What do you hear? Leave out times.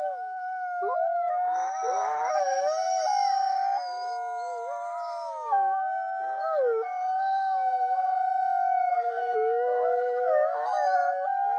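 Two wolves howling together in long, overlapping howls that slide up and down in pitch.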